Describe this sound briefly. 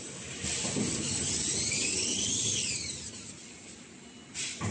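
Kitchen towel embossing and rewinding machine running with a steady low hum.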